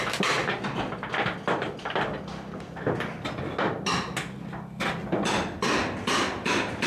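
Hand-tool hammer blows on a rusty corrugated iron roof, irregular, one or two a second, each with a short ring. The old roofing sheets are being knocked loose for removal.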